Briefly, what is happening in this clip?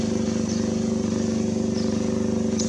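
A steady engine-like drone holding several fixed pitches.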